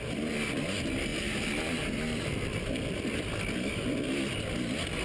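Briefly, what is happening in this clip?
KTM 300 two-stroke dirt bike engine, heard from on the bike, running hard with its pitch rising and falling again and again as the throttle is opened and shut along the trail.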